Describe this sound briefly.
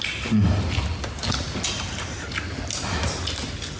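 Eating sounds of people eating fried chicken, rice and raw long beans by hand: scattered small clicks of chewing and lip-smacking.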